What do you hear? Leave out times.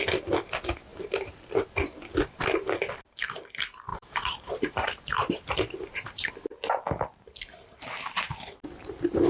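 Close-miked chewing of tart, crisp pastry crust crunching in dense runs with a few brief pauses.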